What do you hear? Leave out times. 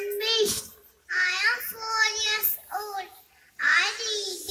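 A young boy singing into a microphone in short phrases with brief pauses between them, holding some notes.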